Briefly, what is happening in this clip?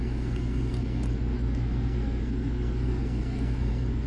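Steady low background rumble, with a few faint, scattered light clicks of a pick working the pins inside a Zeiss Ikon TK5 lock.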